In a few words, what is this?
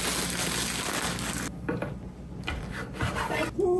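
plastic bag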